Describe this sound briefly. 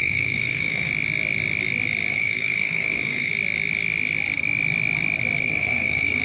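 Night chorus of many frogs croaking, overlapping calls repeating without pause, over a steady high-pitched drone.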